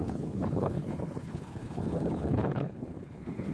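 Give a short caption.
Wind buffeting the microphone of a camera on a moving vehicle, mixed with motorcycle engine noise; the rumble swells and dips unevenly.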